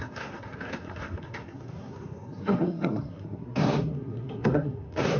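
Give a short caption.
Plywood panels of a three-panel loft bed being lifted, shifted and set down on the bed's metal frame.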